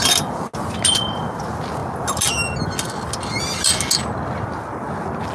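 Metal latch and hardware of a chain-link fence gate clanking several times, each clank ringing briefly with a high metallic tone; the loudest comes about two seconds in.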